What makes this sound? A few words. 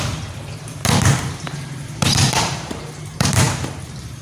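volleyball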